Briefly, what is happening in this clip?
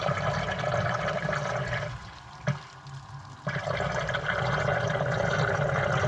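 Water rushing and sloshing in a washing machine drum, heard from inside the drum.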